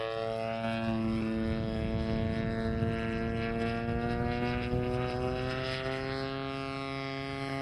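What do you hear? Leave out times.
Gasoline engine and propeller of a giant-scale RC Yak 54 model aeroplane flying, a continuous buzzing drone whose pitch rises and falls as the throttle and the plane's distance change through the manoeuvres.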